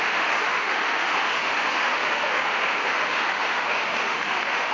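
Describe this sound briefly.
Audience applauding: many hands clapping in a steady, unbroken wash.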